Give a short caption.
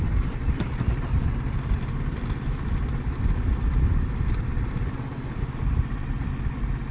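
Kawasaki Versys 650's parallel-twin engine running at low speed as the motorcycle rolls along, a steady low-pitched sound.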